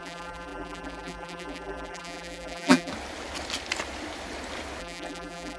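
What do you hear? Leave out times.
Shallow river running steadily over stones.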